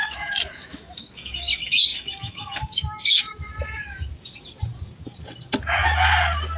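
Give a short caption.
Chickens calling in the background.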